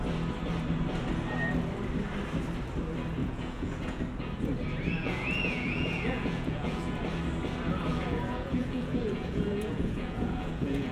Berlin: Vermessungspunkt Friedelstraße / Maybachufer - Klangvermessung Kreuzkölln ::: 21.06.2012 ::: 22:55